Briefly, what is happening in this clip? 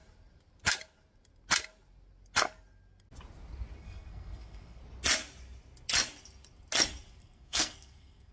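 Airsoft gas blowback rifles (Tokyo Marui MWS-system clones) firing single shots.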